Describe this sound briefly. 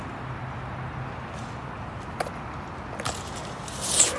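BMX bike tyres rolling over skatepark concrete, with several sharp clicks and knocks from the bike.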